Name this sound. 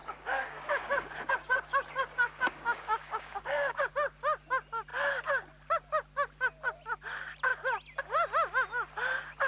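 laughter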